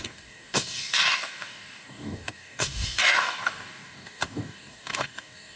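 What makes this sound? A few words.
rifle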